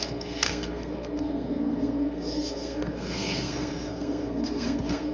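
Graphite pencil drawing straight lines on paper along a ruler: a soft scratching in several separate strokes.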